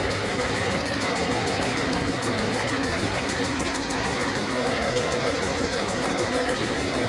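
Air compressor converted from a Selkon oil engine, with twin flywheels, belt-driven by an electric motor and running steadily: an even mechanical hum with a steady tone running through it.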